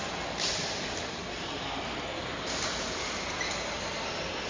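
Busy indoor badminton hall: a steady rumbling din with a few sharp racket hits on shuttlecocks from the surrounding courts.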